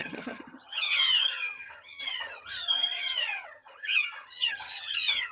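Several orphaned kittens about two to three weeks old mewing during a bottle-feed. Their high-pitched calls follow one another and overlap, the hungry cries of kittens that have lost their mother's milk.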